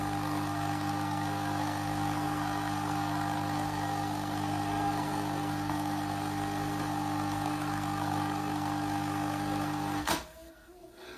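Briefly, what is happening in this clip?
Krups capsule coffee machine's pump running with a steady hum while coffee streams into a glass.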